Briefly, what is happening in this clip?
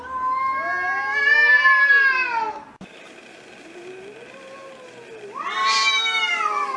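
Cats fighting and yowling.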